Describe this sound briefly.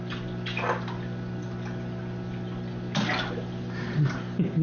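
Water splashing at the surface of a large aquarium as bait fish are dropped in and bass strike at the top.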